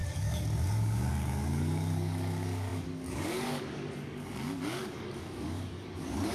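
Grave Digger monster truck's supercharged V8 engine revving: its pitch climbs steadily for about three seconds, then the throttle is blipped up and down in quick, repeated revs.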